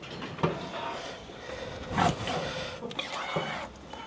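A weanling calf held in a steel cattle crush gives a short bawl about two seconds in, among a few knocks of the crush's metal.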